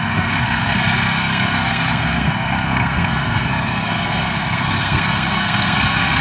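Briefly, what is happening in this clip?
Massey Ferguson 135 tractor engine running steadily, growing louder as the tractor draws nearer.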